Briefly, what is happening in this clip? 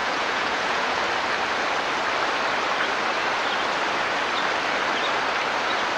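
Creek water flowing in a steady, even rush that doesn't change.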